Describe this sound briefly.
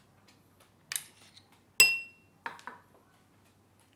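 Metal teaspoon clinking and tapping against small glass and ceramic bowls while mixing canned tuna with mayonnaise: about a dozen separate clinks.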